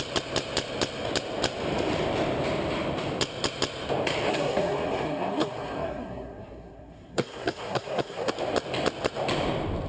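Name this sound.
paintball gun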